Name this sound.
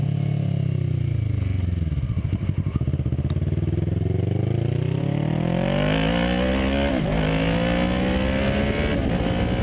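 motorcycle engine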